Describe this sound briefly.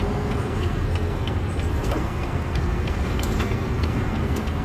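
Inside the cab of a Volvo semi truck on the move: steady diesel engine drone and road rumble.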